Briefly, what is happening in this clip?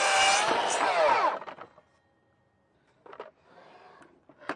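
Ryobi ONE+ 18V brushless sliding miter saw, running on two batteries, cutting through wooden boards. The tail of one cut comes first.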